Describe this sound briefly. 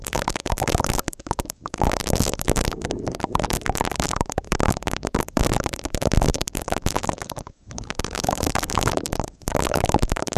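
Silicone brush ear picks rubbed and twisted against both grilles of a stereo recorder's microphones, giving a close, dense, scratchy brushing.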